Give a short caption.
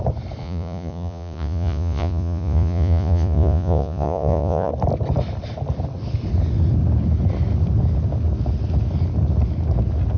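Wind rumbling on a phone's microphone, a steady low rumble.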